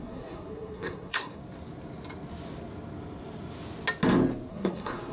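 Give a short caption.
Scattered clinks and knocks of a metal pot and a small dish against a stainless steel sink while rice is washed by hand in the pot.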